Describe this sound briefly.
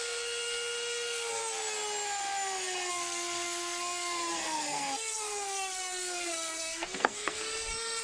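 Dremel rotary tool with a cut-off wheel whining at high speed as it cuts into a through-hull ventilation fitting, its pitch sagging whenever the wheel bites.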